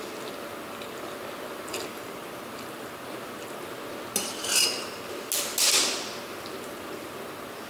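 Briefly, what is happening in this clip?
A metal fork clinking and clattering against a stainless steel bowl.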